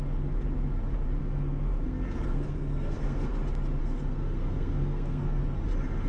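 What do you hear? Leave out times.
Bobcat E42 mini excavator's diesel engine running steadily, heard from inside the cab, while the boom and bucket dig at a stump. A few faint clicks and knocks sound over the engine.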